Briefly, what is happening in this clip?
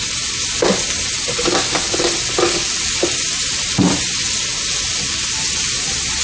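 Scallops searing in butter on an electric griddle, a steady sizzle.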